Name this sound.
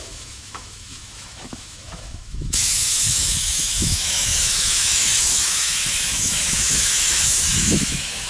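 spray gun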